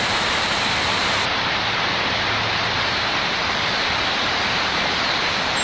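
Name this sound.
stream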